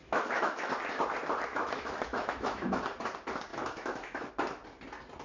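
A small group of people clapping, starting suddenly and thinning out to a stop near the end.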